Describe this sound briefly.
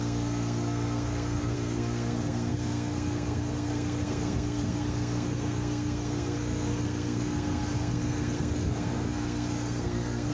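Pontoon boat's engine running steadily under way, a constant drone.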